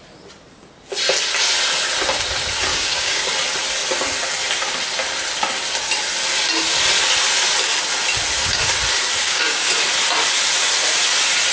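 Raw shrimp hitting a hot metal pot over a wood fire start sizzling suddenly about half a second in and keep sizzling steadily as they are parched to cook off their water, with a metal spoon clicking against the pot as they are stirred.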